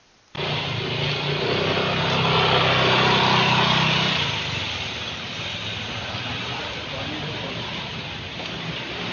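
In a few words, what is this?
street noise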